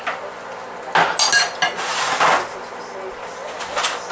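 Metal spoons and a mixing bowl clattering as they are put down on a kitchen bench: sharp clinks and knocks a little over a second in, a louder clatter about two and a half seconds in, and more knocks near the end.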